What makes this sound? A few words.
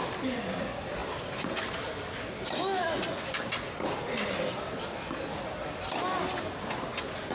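tennis ball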